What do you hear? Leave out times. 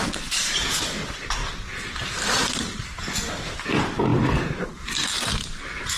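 Rope-ascending gear in use on a single-rope climb: ascender cams and carabiners clicking and jangling, and the rope scraping through the devices, in irregular bursts stroke after stroke.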